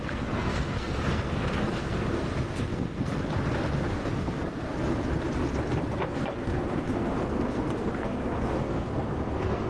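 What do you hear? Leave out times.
Train of passenger coaches hauled past close by a diesel shunter: a steady rumble of engine and wheels with many sharp clicks as the coach wheels run over rail joints.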